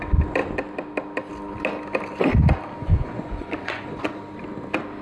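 Omega Sana EUJ-707 slow auger juicer running with its blank homogenizing screen: a steady low motor hum under irregular sharp cracks and clicks as the auger crushes pieces of fruit into purée. A few dull knocks come through as well, the loudest about two and a half seconds in.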